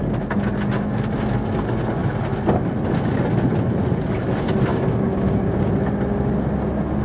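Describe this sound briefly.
Mitsubishi Lancer Evolution VI rally car's turbocharged four-cylinder engine driven hard through the gears, heard from inside the cabin, its pitch rising and dropping back at each gear change. Gravel spray and stones clatter against the underbody.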